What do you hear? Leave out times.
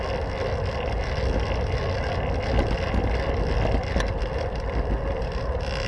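Fixed-gear bicycle rolling along a paved city street: steady tyre and drivetrain noise mixed with wind on the microphone.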